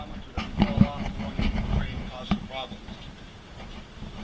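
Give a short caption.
Indistinct talk of several people over a steady low rumble and hum, with a few sharp knocks.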